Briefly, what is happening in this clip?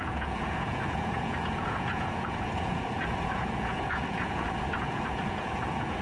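Underwater sound at a crab trap: a steady low rumble of vessel engine noise carried through the water, with a faint steady whine, and many scattered sharp clicks and ticks.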